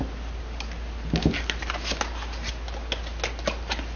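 Round oracle cards being gathered up and handled by hand: faint scattered clicks and light card rustles, with a few sharper taps about one and a half seconds in.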